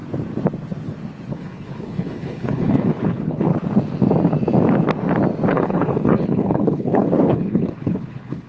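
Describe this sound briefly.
Strong gusty wind buffeting the microphone in uneven rushes.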